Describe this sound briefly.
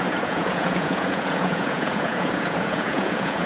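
Small creek cascade spilling over rocks into a shallow pool, a steady flowing and babbling of water.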